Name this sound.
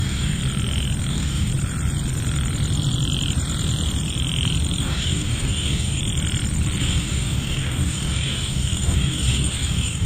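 frogs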